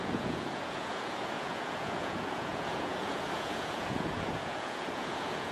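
Steady rush of choppy water, with some wind noise on the microphone.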